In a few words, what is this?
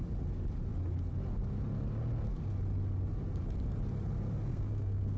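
car engine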